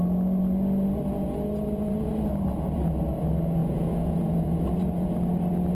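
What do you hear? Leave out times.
Turbocharged Volkswagen Corrado race car's engine heard from inside the cockpit, running hard at high revs on track.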